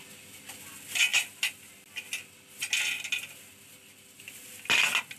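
Short metallic clinks and clatters of kitchen pots and utensils around an open pressure cooker, in a few brief bouts, with one louder clatter near the end.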